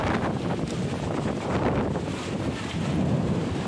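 Storm wind buffeting a phone's microphone: a loud, steady, rumbling rush of noise.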